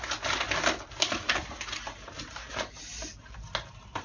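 Paper mailer envelope being handled and torn open by hand: irregular crinkling and rustling, with a longer tearing rip about two and a half seconds in.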